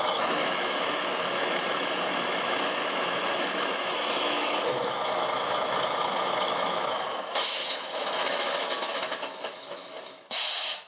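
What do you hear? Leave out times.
Servonaut SM7 RC-truck sound module playing a simulated truck engine through a loudspeaker.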